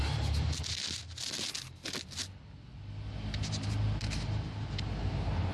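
Close rustling and scraping handling noise, with a few light clicks and one sharp click near the end, over a steady low rumble.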